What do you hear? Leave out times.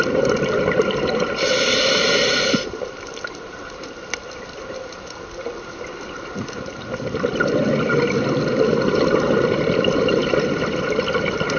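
A scuba diver breathing through a regulator underwater.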